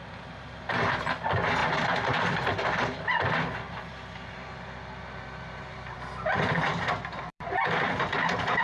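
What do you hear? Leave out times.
JCB backhoe loader's diesel engine running steadily, with a few light clicks.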